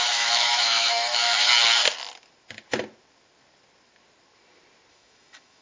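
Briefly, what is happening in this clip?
Electric lock pick, a hacksaw-blade pick driven by an electric shaver's motor, buzzing in a padlock's keyway to vibrate the pins.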